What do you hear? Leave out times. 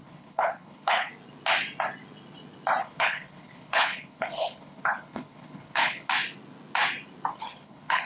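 Chalk writing on a blackboard.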